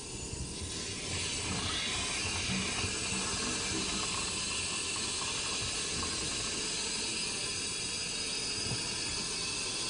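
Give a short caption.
Powered drain snake running steadily, its spinning cable fed into a kitchen sink drain line clogged with muck.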